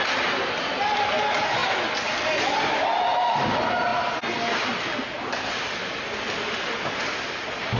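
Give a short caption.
Ice hockey game heard from rinkside in an echoing indoor arena: voices shouting over a steady din.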